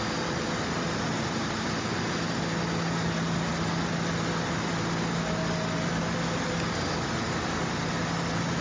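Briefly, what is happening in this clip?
Steady hum and rumble of New York City subway trains: the stopped R160A car's equipment hums while an R68 train rolls slowly along the next track.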